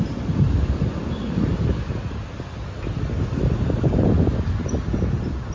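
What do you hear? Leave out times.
Steady city road traffic, cars passing on a multi-lane street.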